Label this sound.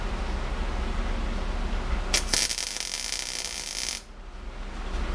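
welder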